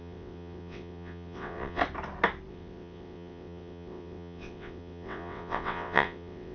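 Sharp clicks and clacks of brass .44 Magnum cases and a reloading press handled while the cases are charged with powder, in two short clusters, over a steady hum.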